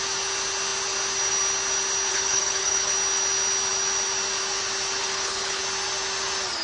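Ridgid drill running at a steady speed with a constant whine, spinning a brushless RC helicopter motor so that it works as a generator to test its phases. Near the end the trigger is let go and the whine falls in pitch as it spins down.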